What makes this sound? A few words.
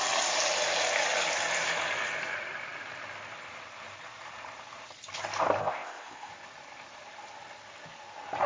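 water tap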